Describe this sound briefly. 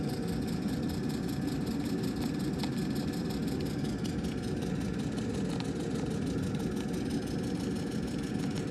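Small brass MK1 Puffin twin-cylinder model steam engine running steadily and fast, fully run in and running smoothly.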